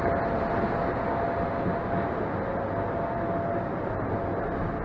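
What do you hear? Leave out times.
Inclined moving walkway running under load.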